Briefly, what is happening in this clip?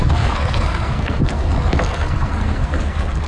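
Wind buffeting the microphone over choppy sea, with water slapping irregularly against the kayak's hull.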